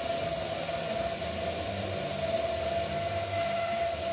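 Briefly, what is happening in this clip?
RMT S-FAB CM 30-31 column bandsaw cutting through 27-inch ductile iron pipe: a steady machine noise with a constant whine over a hiss from the blade working through the wall.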